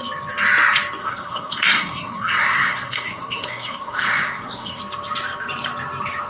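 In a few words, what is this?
bird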